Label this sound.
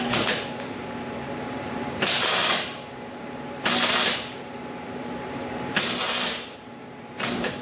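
welder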